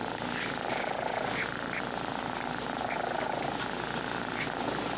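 Domestic cat purring steadily while being stroked, the purr swelling louder about a second in and again around three seconds in.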